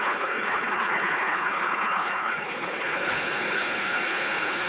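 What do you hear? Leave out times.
A steady, loud machine-like rushing noise with a constant high whine, unchanging throughout.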